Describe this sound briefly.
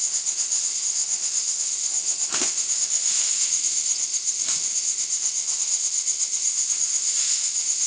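Steady high-pitched trilling of night insects, pulsing rapidly without a break, with a few sharp clicks and knocks scattered through it.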